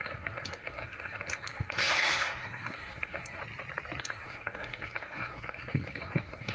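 Malpua batter frying in hot oil in an iron kadhai: a steady fine crackling of the oil, with a brief louder hiss for about half a second a little before two seconds in as the spatula works the pancake.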